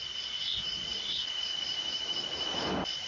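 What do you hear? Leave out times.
Crickets trilling steadily, with a few short crackles from burning coconut husk fibre.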